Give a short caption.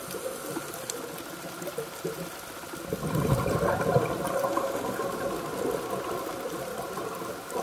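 Scuba diver breathing through a regulator underwater.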